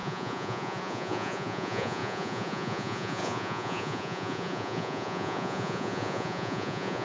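Steady vehicle noise: a pickup truck's engine running as it pulls a boat on its trailer up the launch ramp and out of the water.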